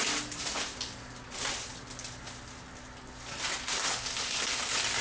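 Paper and packaging rustling and crinkling in short bursts as letters and packets are pulled out of an opened shipping package: once at the start, again about one and a half seconds in, and a longer stretch near the end.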